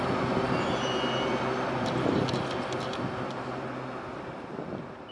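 EMU800 electric commuter train moving slowly at the platform: a steady hum over running noise, with a few light clicks about two to three and a half seconds in. The sound fades out at the end.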